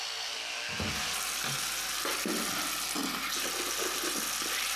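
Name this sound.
water tap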